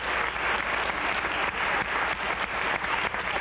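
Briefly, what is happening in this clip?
A large audience applauding steadily: many hands clapping at once, continuous and even throughout.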